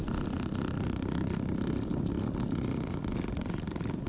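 Steady, loud rushing and scraping of a plastic sled being towed over snow, mixed with the running of the homebuilt electric tracked snow bike pulling it, driven by two NPC Black Max 3.8 HP electric motors.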